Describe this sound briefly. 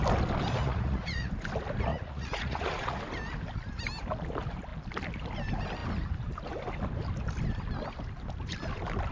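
Water splashing from kayak paddle strokes, over a steady low wind rumble on the microphone.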